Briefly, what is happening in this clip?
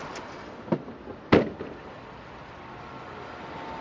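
Car at the roadside: steady vehicle and road noise with a few sharp clunks.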